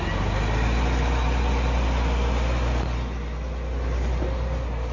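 Volvo semi-truck's diesel engine running with a steady low drone.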